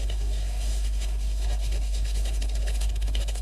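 A small brush scrubbing a wet circuit board around a corroded surface-mount chip, a rapid, continuous run of scratchy strokes over a steady low hum. It is scrubbing corrosion off the chip's pins.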